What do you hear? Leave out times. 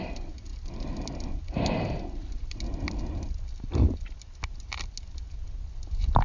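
Muffled underwater noise from a diver's camera.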